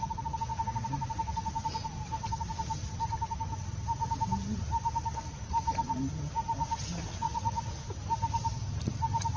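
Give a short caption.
Steady high-pitched insect buzz throughout.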